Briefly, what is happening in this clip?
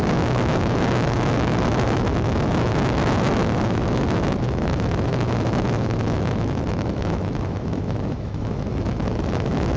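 Honda NX650 Dominator's single-cylinder four-stroke engine running steadily while riding, heard from on the bike.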